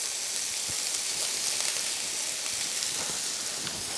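Broccoli florets, leeks and broccoli stems sizzling steadily in hot margarine in a stainless-steel sauté pan as they are sautéed, with faint ticks of a spatula stirring.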